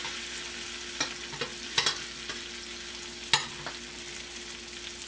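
Salmon fillet frying in hot butter in a stainless steel pan, a steady sizzle, while a metal spoon ladles the butter over the fish, clinking sharply against the pan three times.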